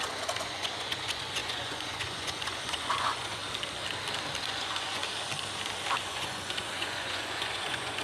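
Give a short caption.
Model train running on layout track.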